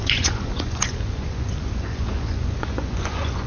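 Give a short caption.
Close-up mouth sounds of people biting and chewing roasted meat, with a few scattered sharp crunches and clicks over a low steady hum.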